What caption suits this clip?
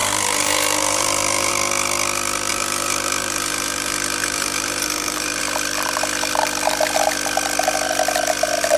Sound effects > Objects / House appliances
Nespresso Machine Making Coffee and Coffee Drops
The sound of an espresso coffee machine making coffee in the morning. At the end, there is also the sound of the coffee drops into the cup. Recorded with a zoom h1 essential.
bar, coffee, drops, espresso, italian, italy, machine, nespresso